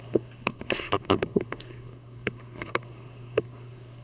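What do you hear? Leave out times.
Stylus tapping and scraping on an iPad's glass screen as small marks are drawn: a scattered string of light ticks and a few short scrapes, over a steady low hum.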